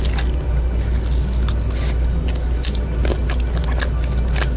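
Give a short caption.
Close-miked biting, crunching and chewing of crispy cheese-coated Korean fried chicken: a steady run of small crackling crunches.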